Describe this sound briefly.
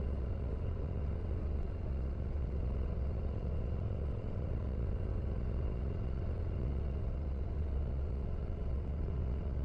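Harley-Davidson motorcycle's V-twin engine running steadily at an even speed, with no rise or fall in revs.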